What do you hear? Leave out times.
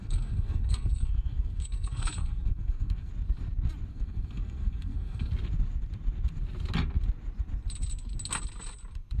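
Iron anchor chain clinking and rattling on the wooden barrel of a sailing barge's hand windlass as it is handled.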